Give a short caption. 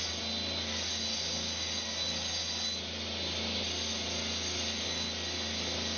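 Table saw running with its dust extraction, cutting a wood panel: a steady, loud machine hum with a high whine that sets in abruptly a moment in.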